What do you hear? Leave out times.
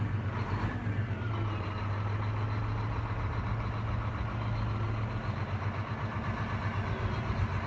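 Terex TA400 articulated dump truck's diesel engine idling steadily, with a higher whine gliding slowly up and down over it.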